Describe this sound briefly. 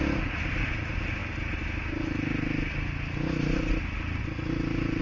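Dirt bike engine running under changing throttle, heard from a helmet-mounted camera.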